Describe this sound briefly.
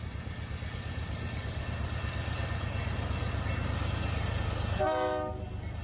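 Diesel freight locomotive's multi-tone chord horn blowing for a grade crossing.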